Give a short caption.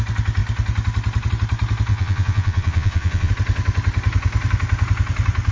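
Polaris Sportsman 570 ATV's single-cylinder four-stroke engine idling steadily, an even, fast run of exhaust beats.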